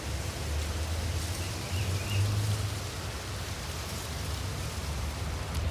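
Steady outdoor background noise: an even hiss over a low, wavering rumble, with a few faint high chirps about one and a half seconds in.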